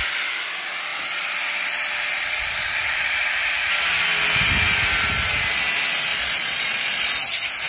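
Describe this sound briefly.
Angle grinder's abrasive disc cutting through a scooter's metal frame.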